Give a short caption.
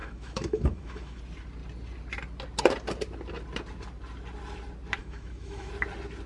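Parfait-making sounds in a glass.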